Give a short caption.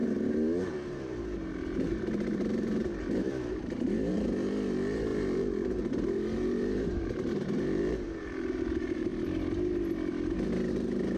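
Dirt bike engine revving up and down continuously while riding a trail, the pitch rising and falling with every blip of the throttle.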